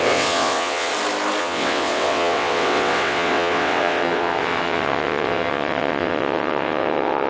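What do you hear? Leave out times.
Ford GT GT1 race car's 5.5-litre V8 accelerating hard, its pitch climbing and dropping back again and again through the gear changes.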